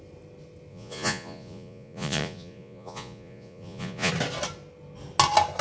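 A metal spatula scraping and clinking against a kadai of curry in a few short strokes, then a steel plate set over the pan as a lid, the loudest clink near the end with a brief metallic ring.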